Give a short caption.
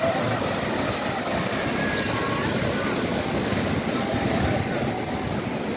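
Ocean surf breaking and foaming around a pier's pilings: a steady, dense rushing with no pauses.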